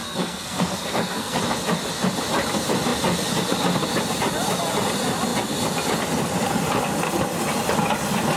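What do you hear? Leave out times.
Hudswell Clarke saddle-tank steam locomotive 'Slough Estates No. 3' starting away.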